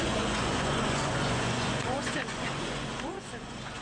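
Siemens ADVIA 2400 clinical chemistry analyser running: a steady low mechanical hum that slowly fades out.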